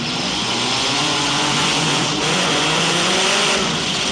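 Four-cylinder demolition derby cars' engines revving in the arena, several engine notes rising and falling together.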